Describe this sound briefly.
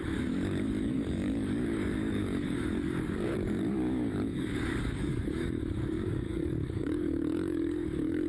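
Sidecarcross outfit's engine racing at full effort, its pitch rising and falling over and over as the throttle is worked and the gears are changed.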